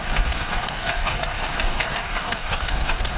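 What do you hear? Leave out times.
Vintage hopper-cooled single-cylinder stationary engine running steadily with a fast, even beat.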